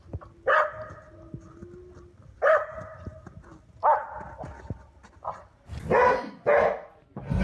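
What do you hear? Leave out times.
Dog barking.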